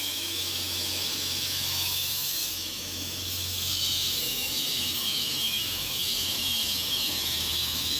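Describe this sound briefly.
Handheld angle grinder cutting into a rusted metal cylinder: the disc runs on and grinds through the metal with a steady, high hiss.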